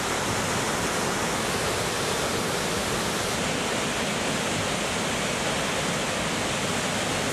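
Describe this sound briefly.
Floodwater rushing over a dam and spillway: a loud, steady rush of churning white water. The sound changes abruptly several times as shots are cut together.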